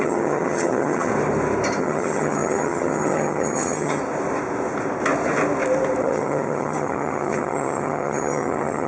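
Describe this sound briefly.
Orion V diesel city bus heard from inside the cabin while under way: the engine and drivetrain run steadily over road noise.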